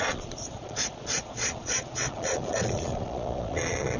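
Black Sharpie marker drawing on paper: about eight short, quick strokes, roughly three a second, then a longer, softer stroke near the end. Faint.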